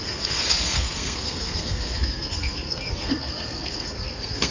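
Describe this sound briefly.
Steady, high-pitched drone of insects calling without a break.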